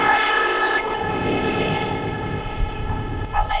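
A train horn holds one steady note and cuts off about a second in, followed by steady background noise.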